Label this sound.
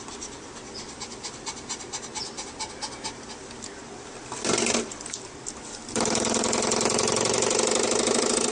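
dog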